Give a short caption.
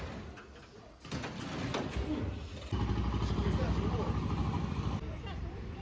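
An engine running loudly with a fast, even pulse.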